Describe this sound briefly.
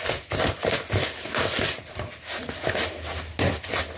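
A hand kneading crumbly oat-flour cookie dough in a bowl.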